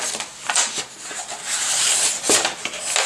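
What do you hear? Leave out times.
Paper and cardboard handling: irregular rustling, rubbing and scraping as a hardcover notebook is slid out of a white paper sleeve and lifted from its cardboard box.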